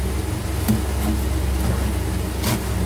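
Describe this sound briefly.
A kitchen knife chopping small red chilies on a plastic cutting board: a handful of sharp, irregularly spaced taps of the blade on the board, over a steady low hum.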